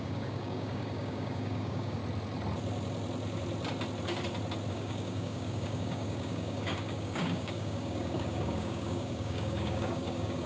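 Backhoe loader's diesel engine running steadily under load as its bucket pushes against a brick wall. A few sharp cracks of breaking masonry cut through, the loudest about seven seconds in.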